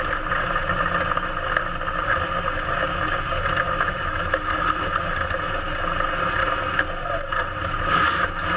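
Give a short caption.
IMCA Modified race car's V8 engine running steadily, heard from inside the open cockpit as the car drives slowly off the track into the pits.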